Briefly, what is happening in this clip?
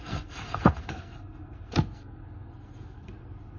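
Paper and cardboard packaging being handled: rustling of leaflets and booklets.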